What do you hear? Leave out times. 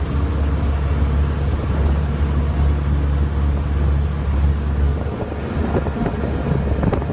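Jeep's engine running steadily as it drives along, heard from inside the open-sided cabin, its low note shifting a few times.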